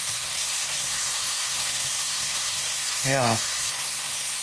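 Diced chicken sizzling steadily in a non-stick pan over a portable gas stove, browning as it cooks.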